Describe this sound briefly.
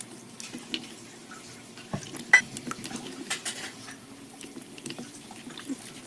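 Peeled potatoes being cut into chunks with a small knife and dropped into a bowl of water.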